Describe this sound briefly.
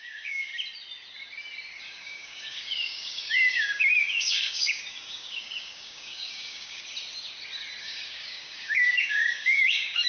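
Birdsong.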